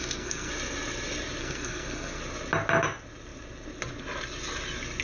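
Beef broth poured into a hot pot of seared beef and onions, hissing and sizzling as it hits the pan, with a sharp ringing clink against the pot just before two and a half seconds in. The sizzle drops away briefly after the clink, then picks up again with a few small ticks.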